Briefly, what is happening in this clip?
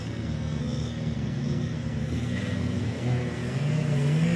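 Off-road 4x4 truck engines running and revving as they crawl up a steep dirt trail, the engine pitch climbing and falling with the throttle.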